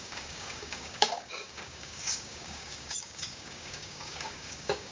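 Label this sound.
hand tools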